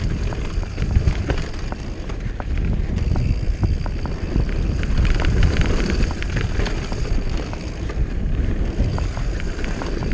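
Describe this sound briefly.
Downhill mountain bike descending a dirt trail at speed: tyres rolling over packed dirt and roots, with constant knocking and rattling from the bike over bumps and wind on the microphone.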